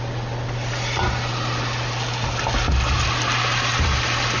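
Light oil sizzling in a nonstick frying pan as flour tortillas fry, the sizzle building from about a second in. A few soft knocks come as the tortillas are laid in and pressed down.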